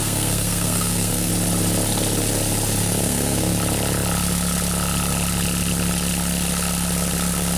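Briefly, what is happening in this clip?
A loudspeaker playing a steady, low-pitched hum with overtones at a slightly raised amplitude. It shakes a potato-starch non-Newtonian suspension lying on a plastic sheet over the cone.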